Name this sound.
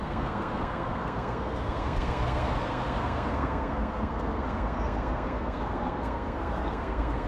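traffic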